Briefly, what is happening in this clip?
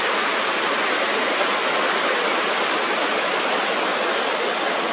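Mountain stream rushing over rocks.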